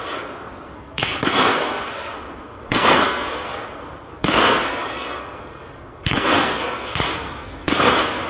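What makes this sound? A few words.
firework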